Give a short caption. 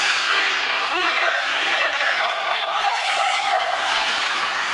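Many voices calling and shouting at once in an echoing ice rink, over a steady rush of noise, as players skate and scrimmage.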